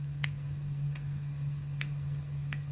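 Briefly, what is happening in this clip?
Four light, sharp clicks, irregularly spaced, from taps on a smartphone screen, over a steady low hum.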